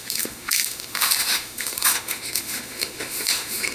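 A person chewing a mouthful of cheese-jalapeño cornbread waffle, a run of short, sharp clicks at irregular intervals.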